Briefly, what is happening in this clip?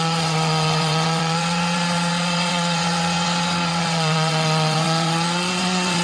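Two-stroke chainsaw in an Alaskan-style chainsaw mill, running at full throttle under load as it rips a log lengthwise into a slab; the engine note holds steady with slight wavering.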